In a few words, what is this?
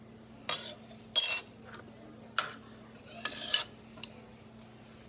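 pellets in test tube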